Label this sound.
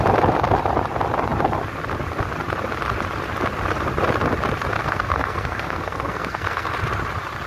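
car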